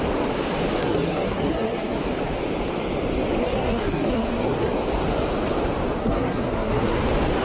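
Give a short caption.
Ocean waves breaking and washing on a sandy shore in strong wind.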